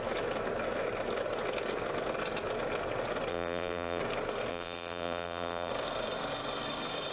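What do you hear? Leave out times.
Central Machinery 8-inch bench drill press running steadily while a twist bit drills into steel square tubing.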